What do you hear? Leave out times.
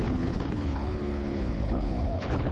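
Dirt bike engine being ridden.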